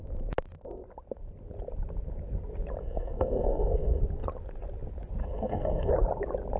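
Muffled underwater sound picked up by a camera held below the surface while snorkeling over a reef: a low rumbling wash of water that swells and fades as the swimmer moves, with scattered small clicks and one sharp click about half a second in.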